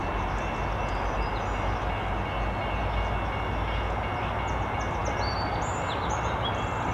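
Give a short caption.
VIA Rail F40PH-2 diesel locomotives and passenger train departing, a steady low engine drone mixed with the running noise of the train on the rails.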